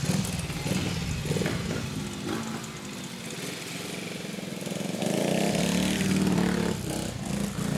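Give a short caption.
Twin-shock trials motorcycle engines running at low speed, the revs rising and falling again and again as the throttle is worked over obstacles.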